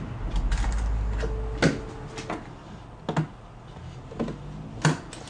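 Sharp clicks and taps of RAM modules and the computer's memory-bay door and retaining levers being handled while Corsair Vengeance memory sticks are fitted: about eight separate clicks spread through.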